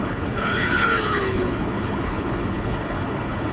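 A cat meows once about half a second in, a single cry that rises and then falls, over the steady noise of a vehicle cab.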